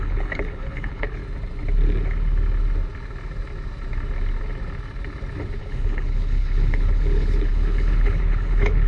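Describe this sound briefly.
ATV engine running steadily at trail speed, its level rising and falling with the throttle, with scattered knocks and rattles from the machine bouncing over a rough, rooty dirt trail.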